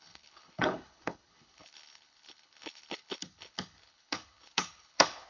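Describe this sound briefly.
Hammer driving nails into pallet boards on a wooden wall.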